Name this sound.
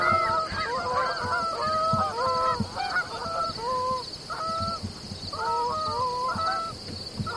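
goose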